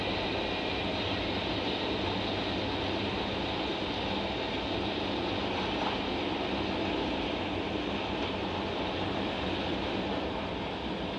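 Steady running noise of an E5 series Shinkansen at high speed, heard inside the passenger cabin.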